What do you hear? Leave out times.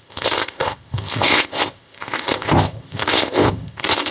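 Fluffy pale-blue slime being squeezed, kneaded and pressed by hand, giving crunchy crackles and pops.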